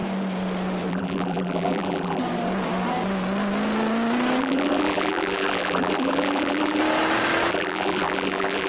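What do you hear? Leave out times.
In-car sound of a 700-plus-horsepower Pontiac Trans Am race car's V8 at racing speed, its revs rising and falling again and again, with several sharp drops, over steady wind and road noise.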